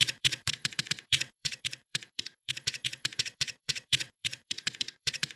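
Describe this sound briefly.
Typing on a computer keyboard.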